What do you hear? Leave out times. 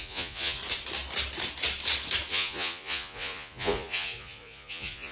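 A dog's claws clicking on a hard wooden floor as it walks.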